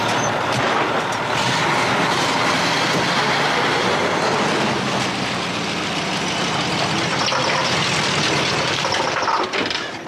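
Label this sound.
truck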